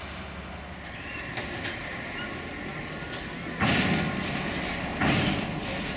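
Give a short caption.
Small shunting locomotive running slowly at walking pace, pushing a fireless steam locomotive onto a turntable, its wheels knocking several times over the rail joints at the turntable's edge.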